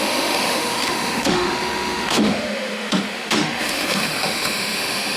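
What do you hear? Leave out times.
A videotape player's mechanism loading and running a tape: sharp mechanical clunks over a steady whirring hiss.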